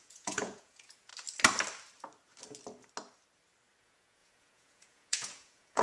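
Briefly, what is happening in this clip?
Rope ratchet light hangers and their metal carabiners being handled and unwrapped: a run of short clicks and rattles.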